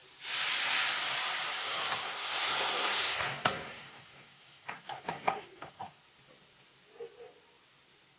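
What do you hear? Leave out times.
Sliced okra sizzling in oil in a frying pan as it is stirred with a wooden spoon, with knocks of the spoon against the pan.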